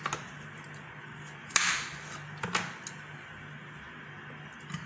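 A few sharp clicks and knocks from handling things on a kitchen counter, the loudest about two seconds in followed by a brief rustle, over a steady low hum.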